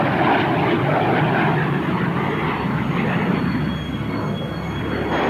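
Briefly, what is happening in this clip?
A loud, steady rushing roar with a slowly sweeping, hollow phasing tone, like a jet passing overhead.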